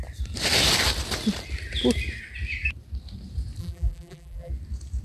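A bird calling in a wavering high voice that stops abruptly about two and a half seconds in, with a short loud burst of noise about half a second in and a low rumble underneath.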